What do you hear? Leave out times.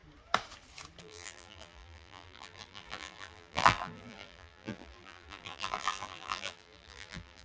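Plastic shrink-wrap being torn and crinkled, and a cardboard trading-card deck box opened by hand, in irregular crackles and clicks.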